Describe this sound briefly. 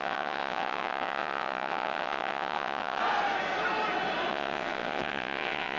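Large stadium crowd keeping up a steady din of voices and chanting.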